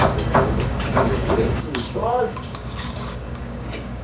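A metal spoon clinking and scraping against a heavy pot as the last of the soup is scooped from the tilted bowl, with a few sharp clinks spread through.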